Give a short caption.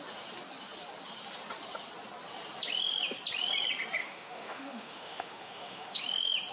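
Steady high-pitched drone of insects.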